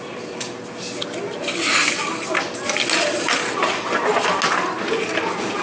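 Sheets of paper rustling as they are handled and cut with scissors, with a few sharp clicks of the blades partway through.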